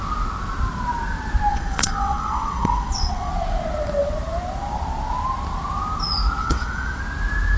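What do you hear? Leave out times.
A siren wailing slowly up and down, with short high chirps from small birds now and then.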